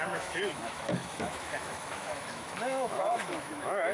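Background voices of people talking outdoors, with two sharp knocks a little after a second in.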